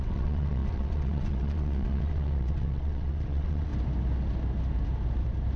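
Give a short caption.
Cessna 172's piston engine at low power with the propeller turning, heard from inside the cabin as the plane rolls out on the runway after landing: a steady, loud drone.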